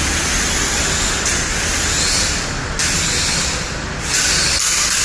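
Small HX750 toy quadcopter drone in flight, its propellers giving a steady high hiss. Near the end come three brief, louder rushes of noise.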